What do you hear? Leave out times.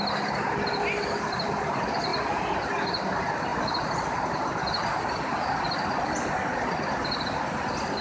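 Outdoor morning ambience.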